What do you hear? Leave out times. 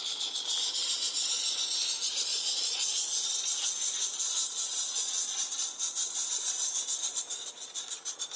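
Roundhouse Engineering 'Karen' 16 mm live steam locomotive chuffing, a fast, even run of hissy exhaust beats as it hauls its train.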